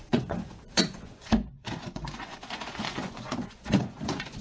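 A few short knocks and scuffs, the loudest about a second in and again about four seconds in: a toddler stepping about on paving slabs and grabbing and shoving a plastic ride-on toy car.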